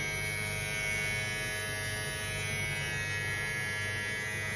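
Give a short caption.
Electric hair clippers running with a steady buzz while cutting hair.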